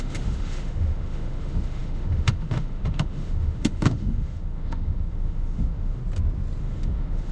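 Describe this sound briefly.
Inside a small Honda car driving in heavy rain: a steady low rumble of engine and road noise under the hiss of rain on the car.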